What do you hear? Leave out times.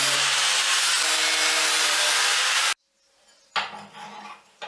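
Handheld power tools grinding an O1 steel knife blank.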